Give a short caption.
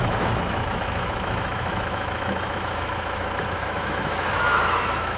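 Vehicle engine idling.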